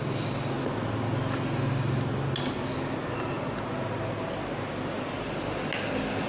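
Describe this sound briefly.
Plastic parts of a Play-Doh ice cream maker toy being handled.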